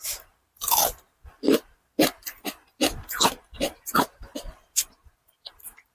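Close-miked eating: a bite into a raw cucumber stick followed by chewing, a string of sharp, irregular crunches and wet mouth sounds.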